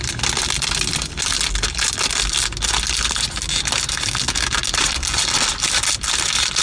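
Clear plastic cookie wrapper crinkling and crackling as it is worked open by hand, with one louder crackle near the end.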